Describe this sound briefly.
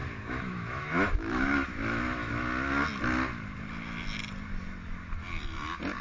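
Youth motocross dirt bike engine heard from on board the bike, its pitch rising and falling again and again as the throttle is worked around the track, with a few sharp knocks from the bike hitting bumps.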